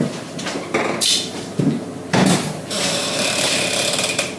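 Kitchen handling sounds as milk is fetched from the fridge: a few light knocks, a louder thump about two and a half seconds in, then about a second and a half of steady rattling.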